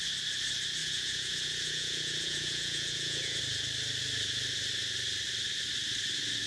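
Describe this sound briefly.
Steady, unbroken high-pitched drone of an insect chorus, with a few faint short chirps over it.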